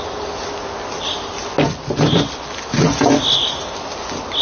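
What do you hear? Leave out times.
Clicks and knocks of handling a gas canister and fitting it to a camping stove's fuel hose.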